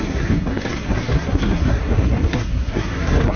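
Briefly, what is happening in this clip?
Mountain bike descending a rough dirt and rock trail: wind rushing over the camera microphone and tyres rolling over the ground, with a constant patter of knocks and rattles from the bike.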